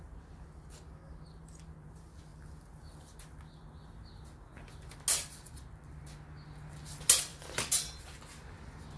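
Broadswords clashing in sparring: one sharp clash about halfway through, then a quick flurry of three clashes near the end, each with a short ring.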